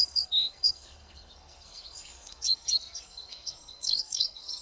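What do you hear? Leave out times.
Songbirds singing: runs of short, high chirps and trills, phrase after phrase with short pauses between them.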